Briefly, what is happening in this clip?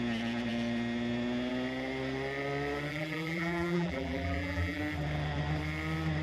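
Aprilia RS125 two-stroke single-cylinder engine, fitted with an HTM Racing 144cc kit, at full race revs on track. The revs climb and fall repeatedly as the bike brakes, changes down and accelerates through the gears.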